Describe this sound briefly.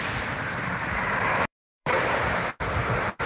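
Steady rushing road noise from traffic.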